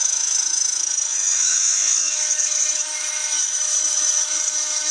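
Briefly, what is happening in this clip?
CNC router spindle milling 3 mm acrylic sheet with a small end mill: a steady, high-pitched whine that holds throughout, its level dipping briefly a few times.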